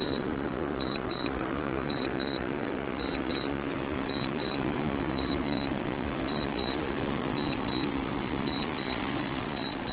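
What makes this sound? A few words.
drone controller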